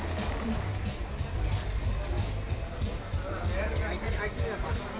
Austin, Austin Country Flea Market, Tutti frutti
USA, Texas, Austin, Austin Country Flea Market, Flea Market, redneck, Tutti frutti, Guitarist, Binaural